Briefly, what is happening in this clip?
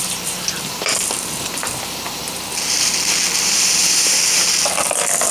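A ferret playing with ball toys on a hardwood floor: irregular rustling and scuffling, with a few sharp knocks.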